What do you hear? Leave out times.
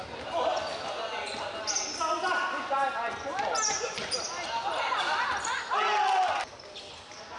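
Basketball game in a large gym: a basketball bouncing on the wooden court amid the voices of players and spectators, echoing through the hall.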